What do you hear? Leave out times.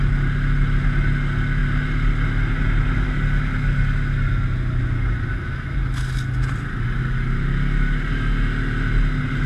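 An engine running steadily with a low drone.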